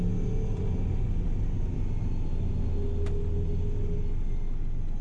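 John Deere 8520 tractor's six-cylinder diesel engine running steadily under way, with a single brief click about three seconds in.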